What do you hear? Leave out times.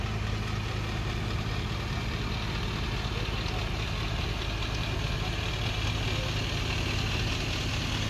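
Tanker truck's diesel engine idling steadily.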